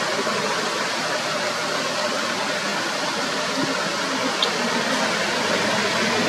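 Steady hiss of outdoor background noise with no clear source, and a single short high chirp a little before four and a half seconds in.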